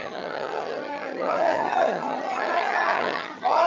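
Indistinct voices talking in a large hall, with no clear words: a congregation's chatter between hymns.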